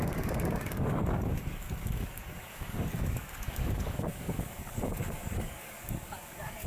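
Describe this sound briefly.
Strong gusty wind buffeting the microphone, with people's voices calling out over it.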